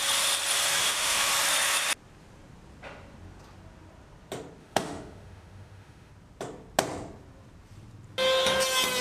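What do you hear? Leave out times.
Power tools running loud: an angle grinder cutting into a concrete floor.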